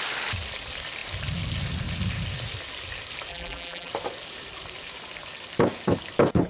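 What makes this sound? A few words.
frying; mortar and pestle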